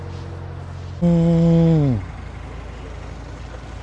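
A person's voice holding one drawn-out wordless note for about a second, steady in pitch and then dropping away, over a low steady hum.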